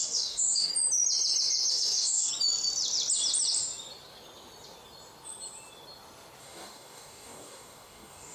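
Small birds chirping in quick, high trills of rapidly repeated notes, loud for about the first four seconds, then only a faint background hiss.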